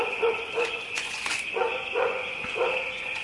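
A dog barking in quick runs, about three short barks a second, over a steady high-pitched drone.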